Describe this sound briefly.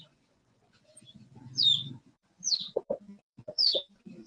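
A bird chirping faintly.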